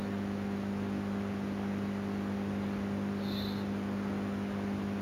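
Steady low electrical hum with a faint hiss underneath: background hum on the call's audio.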